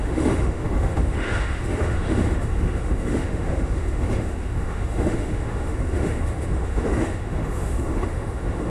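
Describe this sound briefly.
Electric commuter train running at speed, heard from inside at the front: a steady rumble of wheels on rail, with irregular clacks over rail joints.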